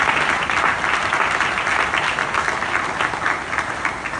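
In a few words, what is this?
applause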